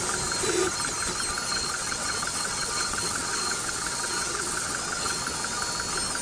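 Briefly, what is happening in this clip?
Compact trim router running with a steady high whine as it cuts along a maple board.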